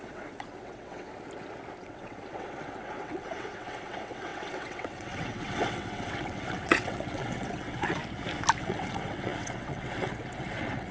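Wind buffeting the microphone over lapping water, the wind rumble growing stronger about halfway through, with a few sharp clicks.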